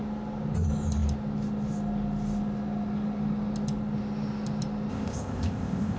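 Computer mouse clicks: a quick run of clicks with a soft knock about half a second in, then a couple of double clicks and a single click. A steady low electrical hum sits underneath.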